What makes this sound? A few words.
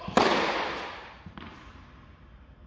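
tennis racket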